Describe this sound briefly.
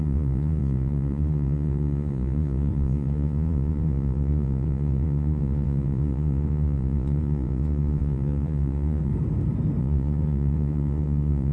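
Steady cabin noise of a Boeing 737-800 on approach, heard from a window seat beside its CFM56 turbofan engine: a deep, even rumble of engine and airflow with a faint steady hum and a thin high whine above it.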